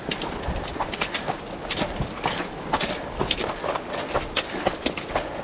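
Rapid, irregular clicking and knocking over a steady low rumble, like many runners' footsteps on the move.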